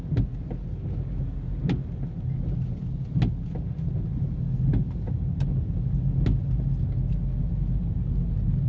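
Cabin sound of a Honda Civic driving slowly on a wet road: a steady low engine and tyre hum, with a knock from the windscreen wipers about every second and a half.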